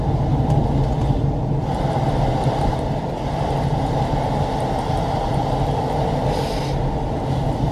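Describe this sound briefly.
A car driving along a road: steady low engine and road rumble.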